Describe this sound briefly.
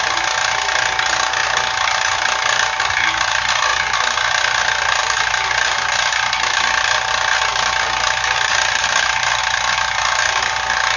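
Small electric rotary-vane vacuum pump running steadily, a continuous mechanical drone with a steady whine on top, pumping the air out of a glass bottle.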